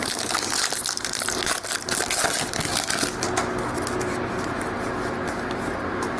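A foil trading-card pack wrapper crinkling and tearing as it is opened, dense crackling for about four seconds, then it stops and only faint room tone remains.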